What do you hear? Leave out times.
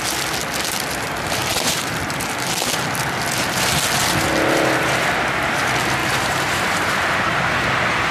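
Handling noise as polyester fiberfill is taken from its plastic bag and worked into a hole in a torn truck seat.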